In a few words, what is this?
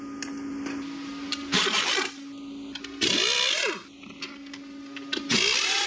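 machine hum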